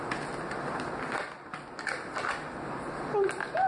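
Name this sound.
plastic toys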